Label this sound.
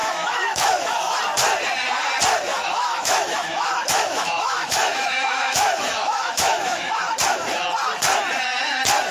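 chest-beating crowd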